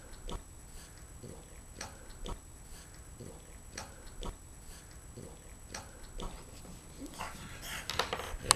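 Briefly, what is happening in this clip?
A small flat-faced dog licking a person's face.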